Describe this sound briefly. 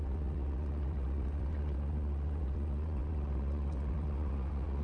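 Diesel engine of a Kubota SVL90-2 compact track loader running steadily under load as it works a Harley power rake through loose topsoil.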